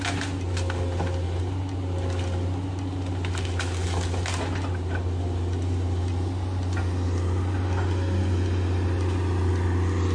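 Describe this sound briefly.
Komatsu hydraulic excavator's diesel engine running steadily under load as its bucket pushes through brush and small trees.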